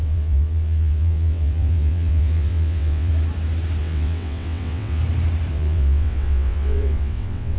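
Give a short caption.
Outdoor street ambience while walking with a crowd: a steady low rumble on the microphone, with faint distant voices calling now and then.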